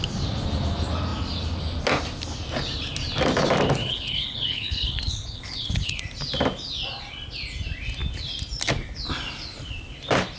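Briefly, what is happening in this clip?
Small birds chirping over and over. Against it are scraping and scattered sharp knocks from a block of bar soap, used as a pellet target, being cut and pried open with a pocketknife.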